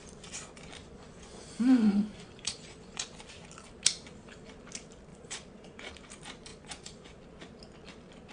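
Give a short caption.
Close-miked chewing and biting of deep-fried salt and pepper shrimp and sautéed water spinach (ong choy): a steady run of short crisp crunches and mouth clicks.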